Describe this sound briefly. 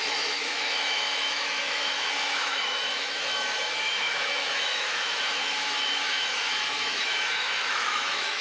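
A small electric motor runs steadily with a whine.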